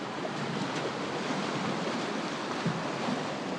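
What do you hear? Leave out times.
Fast river rapids rushing past a small boat: a steady, even wash of water noise.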